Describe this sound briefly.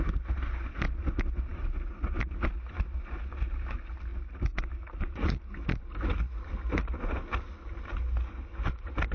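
Wind buffeting the microphone of a board-mounted camera as a kiteboard surfboard rides through breaking surf, with water spray and splashes striking the camera in frequent sharp ticks.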